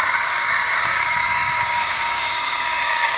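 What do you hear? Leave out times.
Cordless electric mini chainsaw running with a steady high whine as it cuts through ivy stems.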